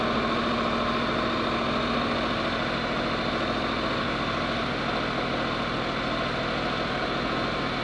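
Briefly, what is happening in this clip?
Honda CTX700's 670 cc parallel-twin engine idling steadily.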